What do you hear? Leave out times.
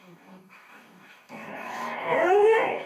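Two dogs play-fighting: short low growls.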